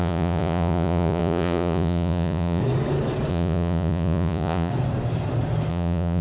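Vintage modified race cars' engines running at speed around an oval track, a steady loud drone with the pitch holding fairly even.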